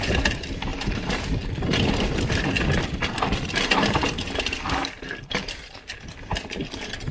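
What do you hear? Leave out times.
Hardtail mountain bike being ridden down a dirt trail: a continuous clattering rattle of the bike over rough ground, full of fast clicks, with a low rumble underneath.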